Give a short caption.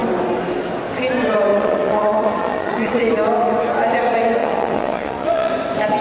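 Men's voices talking almost without a break, nearby spectators or the hall around them.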